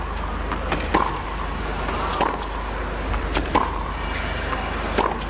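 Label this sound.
tennis racket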